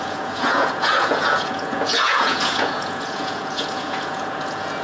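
Water with rice in it sloshing and bubbling in a cooking pot in short bursts, the loudest about two seconds in, over a faint steady hum.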